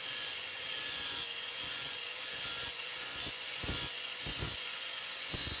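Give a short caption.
Handheld angle grinder running with a steady whine while its abrasive disc sands a wooden handle, with irregular scraping strokes as the wood is pressed against the spinning disc.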